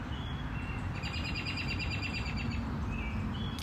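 Small songbird chirping: a few short high chirps, and a rapid trill lasting about a second that begins about a second in, over a faint low background rumble.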